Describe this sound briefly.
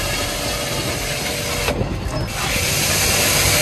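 Rushing water, a steady hiss, as a solar water heater's tank is flushed of murky, alum-laden water.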